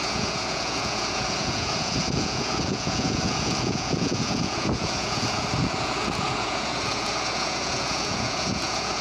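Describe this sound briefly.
Steady hum and hiss of a tram standing at the platform with its doors open.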